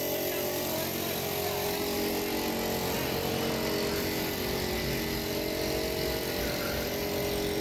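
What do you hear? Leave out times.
A motor or engine running steadily: a constant hum of several steady tones over a low rumble.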